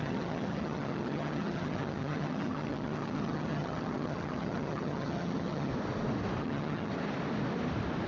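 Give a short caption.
Mountain stream water rushing steadily over rocks, a constant even noise close to the microphone.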